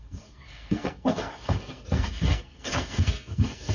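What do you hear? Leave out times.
Rustling and a run of soft, irregular knocks from a cardboard box being handled and its flaps folded shut.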